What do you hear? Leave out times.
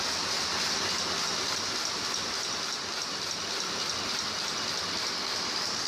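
ST-110 brush tufting machine running steadily while tufting plastic brush handles: its electric motor and belt-driven flywheel keep up a loud, continuous mechanical clatter with a strong high hiss over it.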